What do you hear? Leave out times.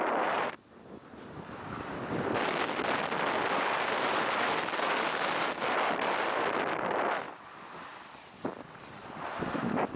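Wind rushing over the microphone of a camera riding downhill on snow, mixed with the hiss of snow under the rider's edges.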